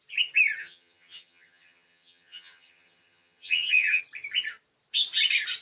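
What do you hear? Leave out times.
Red-whiskered bulbuls singing at a cage trap.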